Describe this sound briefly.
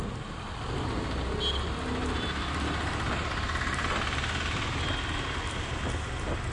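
Steady wind rumble on the microphone and a running motorcycle engine while riding through city traffic.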